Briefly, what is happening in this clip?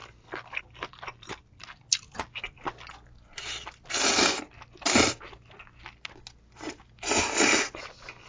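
Close-miked eating.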